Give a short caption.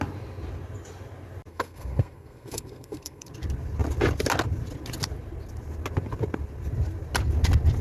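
Small plastic stationery items being set down and shuffled inside a clear plastic storage box.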